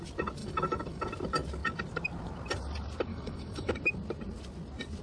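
Steel axle shaft flange being slid onto the wheel hub studs of a Freightliner Cascadia drive axle, metal clicking and knocking irregularly as it seats against the new hub gasket.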